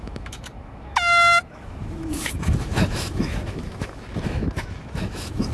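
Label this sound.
air horn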